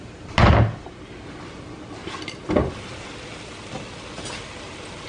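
Glass pot lid knocking against the rim of a metal pan once, sharply, about half a second in, then a softer knock near the three-second mark.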